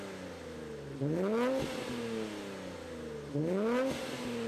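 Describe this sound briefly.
Infiniti Q50's VR30DDTT twin-turbo V6 blipped at a standstill through a cat-back exhaust with 10-inch sport mufflers and a non-resonated X-pipe.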